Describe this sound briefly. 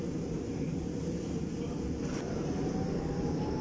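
Inside an MRT-3 light-rail car: a steady low rumble throughout.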